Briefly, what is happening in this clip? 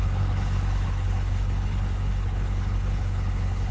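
C7 Corvette Stingray's V8 idling steadily, a deep, even low rumble.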